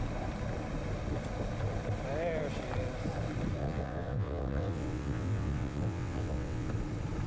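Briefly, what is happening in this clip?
Wind buffeting the action camera's microphone together with mountain-bike tyres rolling over a gravel road: a steady, loud low rumble.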